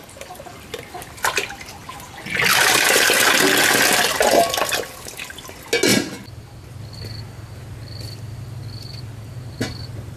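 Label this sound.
water tap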